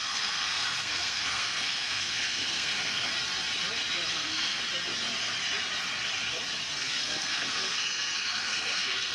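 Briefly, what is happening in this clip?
Steam locomotive hissing steam in a loud, steady rush.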